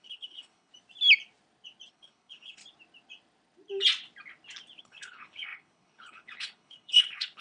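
Young chicks peeping: a run of quick, soft, high peeps, one louder falling peep about a second in, then a looser string of scratchier chirps in the second half.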